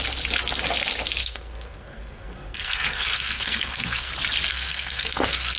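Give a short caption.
Water poured from a jug over peeled garlic cloves in a wicker basket, splashing through the weave onto the ground.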